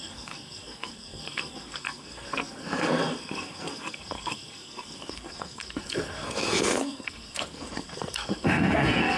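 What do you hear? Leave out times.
Close-miked eating sounds: chewing of sticky rice and buffalo-skin tom yum, with small mouth clicks and a spoon scraping in the bowl.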